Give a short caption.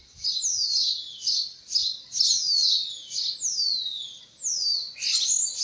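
Small birds chirping.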